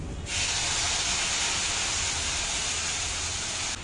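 Loud sizzling from a hot frying pan of stir-fry vegetables on a gas burner, starting suddenly about half a second in as liquid is ladled into the pan. It holds steady and cuts off just before the end.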